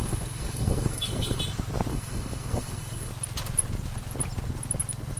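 A Cambodian tuk-tuk, a motorcycle pulling a passenger carriage, heard from inside the carriage: a steady low rumble of engine and wind, with the carriage knocking and rattling over the rough dirt road. Three quick high beeps sound about a second in.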